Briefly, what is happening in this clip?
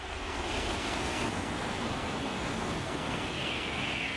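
N700-series Shinkansen bullet trains running through a station at speed: a rushing roar that swells and fades. Three passes are cut together, with the sound dropping out briefly at each cut.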